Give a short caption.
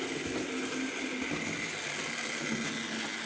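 Model train running on a model railway layout: a steady motor hum and wheel rumble on the track.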